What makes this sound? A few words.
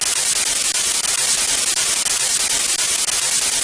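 spirit box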